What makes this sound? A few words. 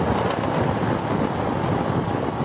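motorcycle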